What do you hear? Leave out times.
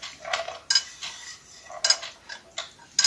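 Schatz quartz pendulum wall clock ticking: faint, quick, evenly spaced clicks.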